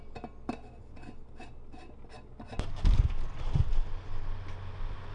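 About ten light clinks and taps of a coffee tumbler and mugs being handled on a counter, some with a brief ring. A little over two seconds in, this gives way abruptly to a louder steady low hum with a few heavy low thumps.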